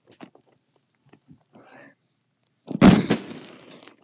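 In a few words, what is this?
handling noise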